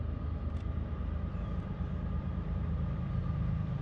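Diesel freight locomotive approaching, its deep engine rumble growing steadily louder.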